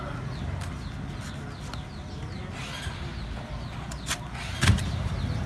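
Outdoor market background: a steady low rumble with a few sharp knocks in the second half, the loudest shortly before the end.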